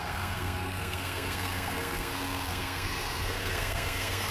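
Two-stroke petrol string trimmers and a backpack brush cutter running steadily at high revs, a constant engine hum with a hissy edge.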